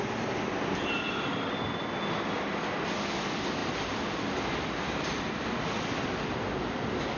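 Budd-built R32 subway train running along the station track: a steady loud rumble with rattling wheel clatter on the rails, and a faint high wheel squeal about a second in.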